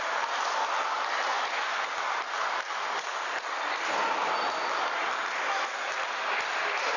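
Live crowd noise from a wrestling audience in an echoing gym hall: a steady din of voices and shouts, broken by many short sharp claps and knocks, including wrestlers' stomps landing on the ring mat.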